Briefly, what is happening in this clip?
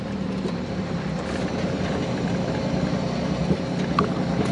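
Supercharged GM 3800 V6 of a Fiero race car running on the street, heard from inside the cockpit with wind rushing through the missing windshield.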